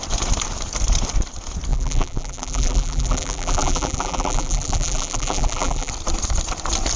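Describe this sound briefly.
Mountain bike descending a rough dirt and rock trail at speed.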